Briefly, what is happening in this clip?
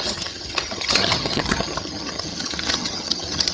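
Plastic diaper packaging being handled, rustling and crinkling.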